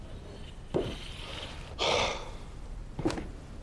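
A quiet stretch with two soft knocks about two seconds apart and, between them, a short breathy sigh that is the loudest sound.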